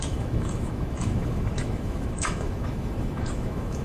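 A person chewing food close to the microphone: soft, wet mouth clicks and smacks about every half second, with one louder smack about two seconds in.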